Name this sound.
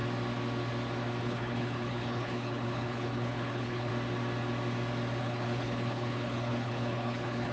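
TIG welder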